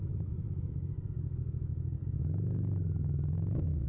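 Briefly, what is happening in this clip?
Yamaha MT-07's parallel-twin engine heard from the rider's seat, revving up and easing off several times with its pitch rising and falling.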